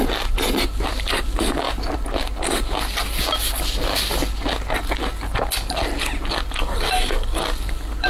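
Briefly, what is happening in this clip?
Close-miked chewing and crunching of food in a person's mouth, an irregular run of clicks and crunches.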